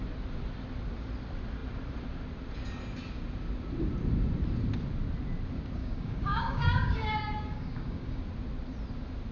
Ln., Sec., Academia Rd., Nangang Dist., Taipei City - Outside the museum
Outside the museum, Thunder, The plane flew through